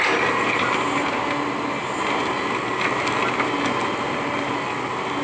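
Komatsu PC120-5 excavator's diesel engine running steadily under load with a thin high tone over the drone, as the bucket digs out a palm stump's roots. A brief loud burst sounds just after the start.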